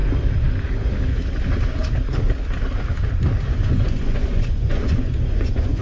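Mountain bike descending a rough, choppy dirt trail: a continuous low rumble of tyres over the ground, with the bike rattling and giving irregular sharp clacks over the bumps.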